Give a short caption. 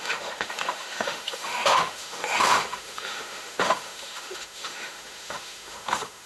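Several sharp knocks and clatters.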